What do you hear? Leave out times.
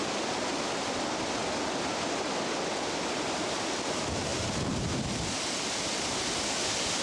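Hurricane-force wind blowing hard through thrashing trees: a loud, steady rushing noise, with a few low thumps of wind buffeting the microphone.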